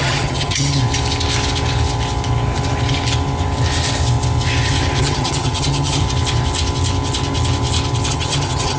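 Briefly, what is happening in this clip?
Small metallic clicks and taps as the solenoid end cover of a Denso starter is worked loose by hand in a bench vise.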